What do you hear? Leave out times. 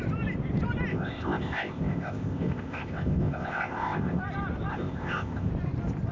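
Wind rumbling steadily on the microphone, with voices shouting at a distance throughout.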